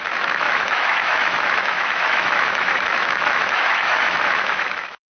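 Audience applauding steadily, then cutting off abruptly about five seconds in.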